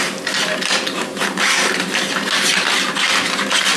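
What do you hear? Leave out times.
A run of short scraping strokes on a wooden board, about ten of them in uneven rhythm, as something is worked by hand along the board's edge.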